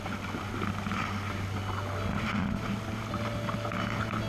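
Kayak paddle strokes, the blades dipping and splashing in calm river water, a stroke roughly every one and a half seconds.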